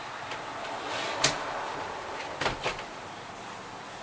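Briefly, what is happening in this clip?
A few short, sharp clicks and knocks from hand work at a travel trailer's window frame.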